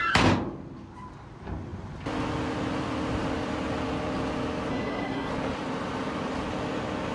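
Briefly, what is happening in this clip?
Diesel engine of earthmoving machinery running steadily.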